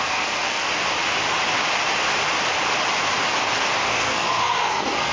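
Steady, loud rushing noise with no clear pitch, like wind or traffic, with a faint low hum joining in near the end.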